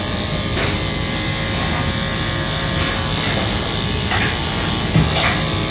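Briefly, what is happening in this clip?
A small electric pet-grooming tool's motor running steadily, with a few short knocks.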